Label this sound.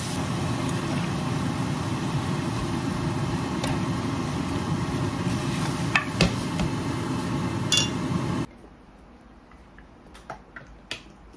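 frying pan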